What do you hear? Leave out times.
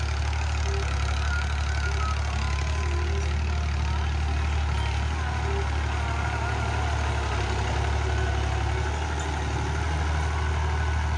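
Ghazi diesel tractor's engine running steadily under load as it pulls a tined cultivator through field stubble. The drone is even and low-pitched, with no change in speed.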